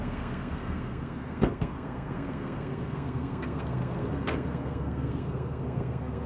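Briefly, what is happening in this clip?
Handling noises of a 2016 Toyota Vios as its bonnet is opened.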